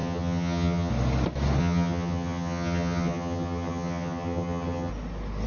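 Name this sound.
bulldozer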